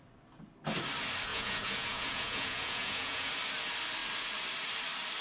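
Compressed air rushing out of a shower opened on its cold side, a loud steady hiss that starts about a second in. The pressurized air is purging the remaining water from the line to winterize the plumbing.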